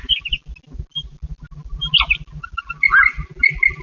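Quail giving soft, short chirps: a few faint ones at first, then a quick run of high paired notes from about three seconds in.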